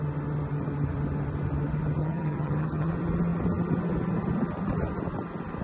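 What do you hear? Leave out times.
Snowmobile engine running at a steady cruising speed.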